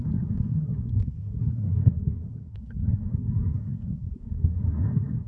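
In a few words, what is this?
underwater water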